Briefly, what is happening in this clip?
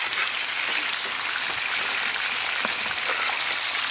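Lamb shanks sizzling steadily as they sear in hot oil in a large metal pan.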